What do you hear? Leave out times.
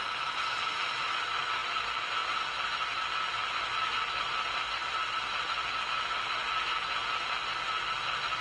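Model ALP-45DP locomotive in diesel mode.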